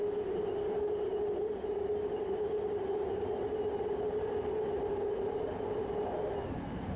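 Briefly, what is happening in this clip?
A BART rapid-transit train running at speed, heard from inside the passenger car.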